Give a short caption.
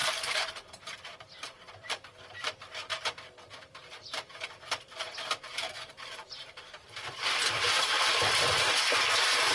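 LG front-loading washing machine drum turning with loose brick pieces inside, grinding and rattling against the steel drum.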